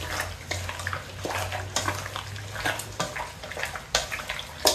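Hands squishing and turning raw, spice-coated chicken thighs in a stainless steel bowl: irregular wet squelches and slaps, with a sharper knock against the bowl near the end.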